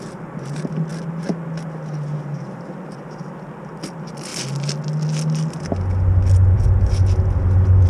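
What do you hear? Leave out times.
A metal spoon scraping the scales off whole redear sunfish: a run of quick scratchy scrapes and clicks, with a few louder knocks.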